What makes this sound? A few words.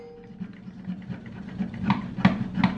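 French press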